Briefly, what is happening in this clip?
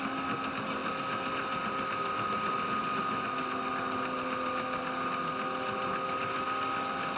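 Diesel railcar running along the line: a steady rumble and hiss of the running gear under a drone of engine and transmission tones.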